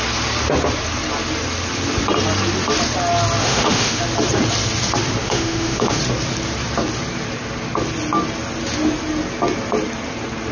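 Pork, pork liver and scallops sizzling in a stainless-steel pan while a wooden spatula stirs them, with irregular knocks and scrapes of the spatula against the pan.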